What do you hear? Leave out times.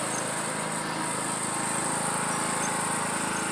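Riding lawn tractor engine running steadily as the tractor drives through mud and onto the grass.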